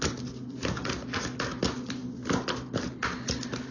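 Oracle cards being handled by hand at a table, giving irregular light clicks and taps as cards and long fingernails knock against the deck.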